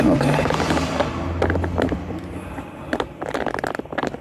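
Ratchet of a click torque wrench tightening a sway bar end link nut: a quick run of metal clicks and scraping, then a few separate sharp clicks.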